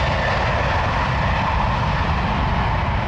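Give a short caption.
Heavy jet airliner's engines passing close, a loud steady rumble with several whining tones over it.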